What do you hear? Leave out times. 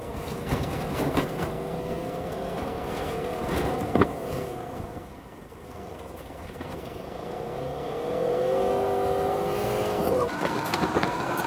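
Engine of a moving road vehicle heard from inside, over road and wind noise, with frequent knocks and rattles.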